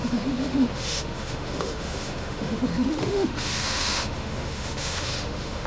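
French Bulldog dam licking and nuzzling her newborn puppy on a fleece blanket: repeated wet, scratchy rubbing sounds, the longest about three and a half seconds in. A couple of faint short whimpers come about half a second in and again around two and a half seconds in.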